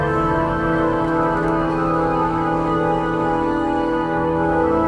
via Conservatorio, Church of Santa Maria della Passione, Milan, Italy - In cornu Epistolae organ, Santa Maria della Passione
The “In cornu Epistolae organ” played to announce the beginning of the mass at Santa Maria della Passione, in Milan. The organ's doors, painted by Daniele Crespi, are open. The church is still empty.